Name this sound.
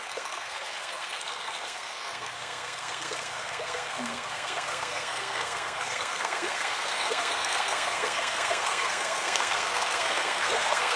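ambience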